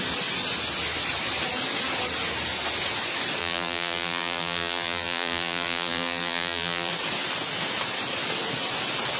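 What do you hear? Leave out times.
Steady rush of flowing water running and splashing over the ground.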